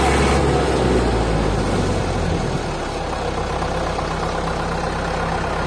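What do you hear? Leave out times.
Diesel engines of an HMT 5911 tractor and a JCB 3DX backhoe running under load, revving as they strain to free a sugarcane-laden trailer bogged in mud.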